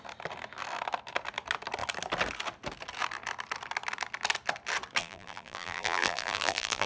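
Clear plastic blister tray of a toy package crinkling and crackling as it is handled and pulled apart: a continuous run of small sharp clicks and crackles.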